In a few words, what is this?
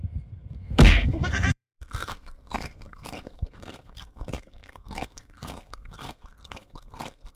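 cat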